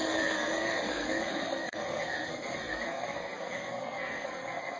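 Electric motor of a radio-controlled 1/10-scale crawler truck whining, its pitch wavering up and down with the throttle over a steady rush of noise. The sound drops out for an instant about two seconds in and again near the end.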